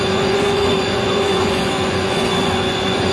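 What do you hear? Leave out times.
Rainbow water-filtration vacuum cleaner running steadily while its hose cleans a chair: an even rush of air over a constant motor whine.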